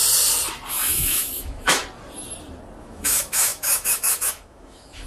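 Aerosol can of 3M Hi-Strength 90 spray adhesive hissing: two long sprays, a single click, then a quick run of about six short bursts.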